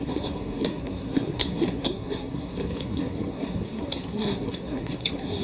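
A person chewing a mouthful of som tam (green papaya salad) with glass noodles and seafood: quiet wet chewing with small, irregular mouth clicks and crunches.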